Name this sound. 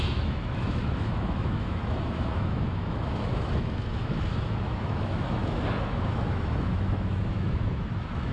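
road traffic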